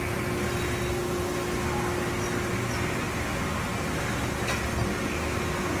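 Car-bottom heat-treating furnace car being driven into the furnace: a steady mechanical hum with a whine that stops about four seconds in as the car comes home, then a light click.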